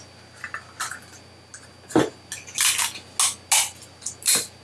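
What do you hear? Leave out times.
Handling noise of a cut balloon being stretched over a small plastic cup: scattered sharp clicks, crinkles and snaps of rubber and plastic.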